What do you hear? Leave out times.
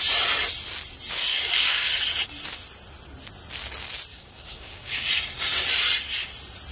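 Air hissing out of a nail puncture in a car tyre's tread, coming and going as a T-handle reamer is probed into the hole, with gloved hands and the tool rubbing and scraping against the rubber.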